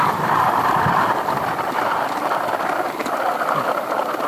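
Steady rushing ride noise of a 20-inch BMX bike rolling along, easing off a little in the second half.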